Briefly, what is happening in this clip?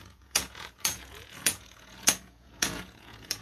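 Two 3D-printed Beyblade spinning tops knocking against each other as they spin in a plastic stadium.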